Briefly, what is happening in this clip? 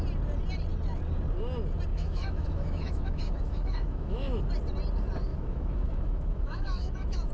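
Steady low rumble of a car's engine and tyres on the road, heard from inside the cabin while driving at cruising speed.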